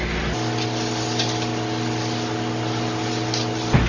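Room tone: a low steady hum with faint hiss, which changes abruptly about half a second in, and one soft click near the end.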